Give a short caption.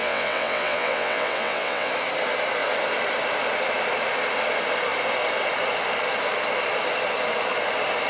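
A hair dryer runs steadily on high, blowing wet acrylic paint across a canvas.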